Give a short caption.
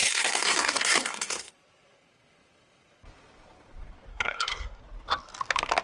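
A car tyre rolling over and crushing crunchy objects.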